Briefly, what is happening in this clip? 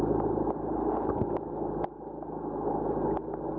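Underwater, a boat's motor hums steadily, carried through the water as a low drone of several even tones.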